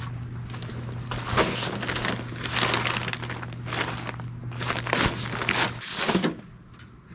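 Crinkling and rustling handling noise, irregular strokes, over a low steady hum that cuts off about five and a half seconds in.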